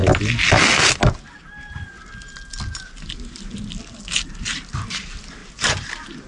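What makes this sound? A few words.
rustling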